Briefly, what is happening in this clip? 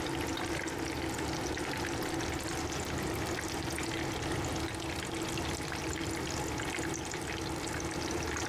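Hot oil sizzling and crackling in a pan as squares of seafood tofu shallow-fry, steady throughout, with a steady hum underneath.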